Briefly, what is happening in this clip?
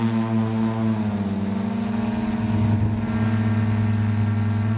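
Carbon-frame quadcopter's motors and propellers running with a steady multi-toned hum.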